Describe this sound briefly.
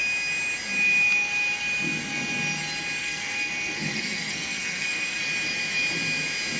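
An electric motor whining at high speed.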